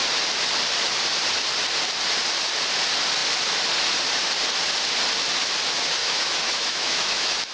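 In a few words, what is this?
rain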